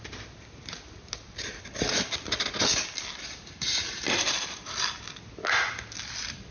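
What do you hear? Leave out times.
Plastic toy containers handled over a glass dish, with a few sharp plastic clicks and knocks.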